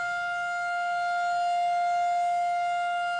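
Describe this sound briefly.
Rotating-horn outdoor warning siren sounding a steady alert tone for its monthly test. The pitch holds level, while the loudness swells and fades slowly as the horn turns.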